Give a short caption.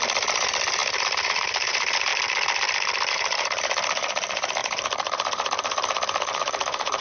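Homemade two-cylinder solenoid engine running: its two electromagnet coils snap the pistons back and forth in a fast, even clatter that turns the paddle-wheel drive.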